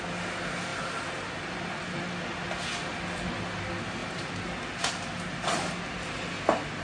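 Low steady hum with about five brief soft knocks and clicks spread through, handling noise as the camera and hand move over the bicycle frame.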